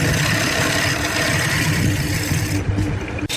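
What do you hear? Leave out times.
Wood lathe running with a steady motor hum while a hand-held turning chisel scrapes and cuts a spinning laminated wood blank. The sound drops out abruptly for a moment several times.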